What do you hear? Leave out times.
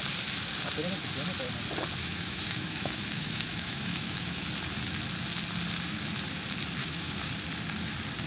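A pepper-and-herb-crusted beef steak searing in a non-stick frying pan with whole garlic cloves, sizzling steadily.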